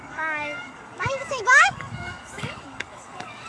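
Speech: high-pitched children's and women's voices chatting, too unclear to make out, with a short rising call about one and a half seconds in.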